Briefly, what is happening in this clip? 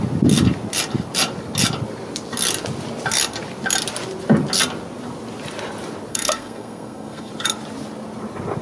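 Hand ratchet wrench clicking in irregular runs as the screw that holds a new front brake rotor to the hub is driven in, with a few dull knocks against the rotor.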